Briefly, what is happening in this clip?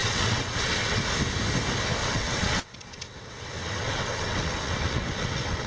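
Double-stack intermodal cars rolling past with loud wheel and rail noise.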